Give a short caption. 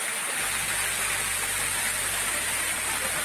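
Waterfall spilling over stepped rock ledges into a pool: a steady rush of falling water.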